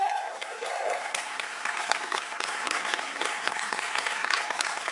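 Theatre audience applauding steadily, with two rising-and-falling whoops of cheering near the start.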